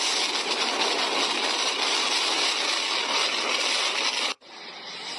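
Strong storm wind blasting a phone's microphone: a loud, steady rush of noise that cuts off abruptly near the end, leaving a much quieter hiss.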